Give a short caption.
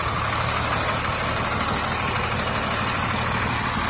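Sinotruk HOWO 375 tipper truck's diesel engine idling steadily.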